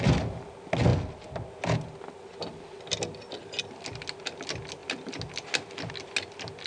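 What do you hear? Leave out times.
Stones and a hand tool knocking together at a rubble-stone foundation.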